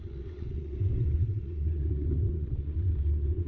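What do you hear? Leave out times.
Mountain bike riding down a dirt singletrack, heard from a camera on the bike: a steady heavy rumble of tyres and trail vibration, with scattered rattles and knocks as the bike hits bumps.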